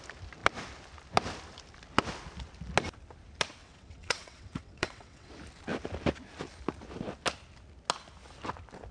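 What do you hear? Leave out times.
Bearded (skeggox) axe chopping green conifer limbs.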